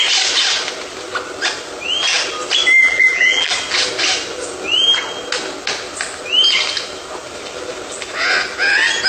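Superb lyrebird singing: a varied run of whistled notes mixed with sharp clicks, with a short rising-then-level whistle repeated every second or two and a quicker cluster of notes near the end.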